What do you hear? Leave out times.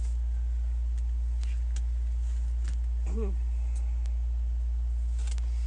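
A loud, steady low hum runs under everything, with a few light clicks and soft rustles of hands handling fabric mesh and a plastic tool.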